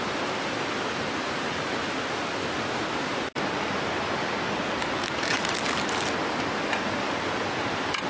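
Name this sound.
river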